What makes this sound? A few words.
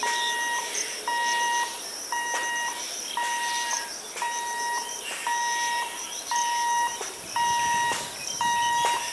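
crossing alarm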